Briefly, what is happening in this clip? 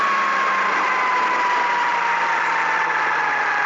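Onboard sound of a turbocharged Suzuki Hayabusa inline-four at speed: engine noise under a heavy rush of wind, with a whine that falls slowly and evenly in pitch.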